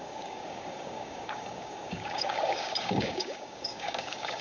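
River water gurgling around a kayak while a hooked shoal bass is brought in. From about halfway there are splashes and sharp knocks, the loudest about three seconds in.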